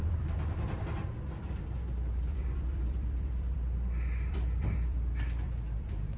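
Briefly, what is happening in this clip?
The 1955 Gillig school bus's engine and drivetrain heard from inside the cab while driving.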